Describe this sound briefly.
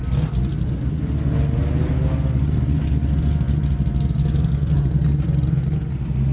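Car engine running at a steady low idle.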